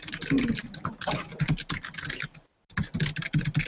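Irregular clicking of typing on a computer keyboard, quiet and continuous, with a short break about two and a half seconds in.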